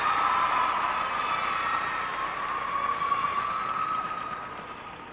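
Audience applauding and cheering for a skater just introduced, dying away toward the end.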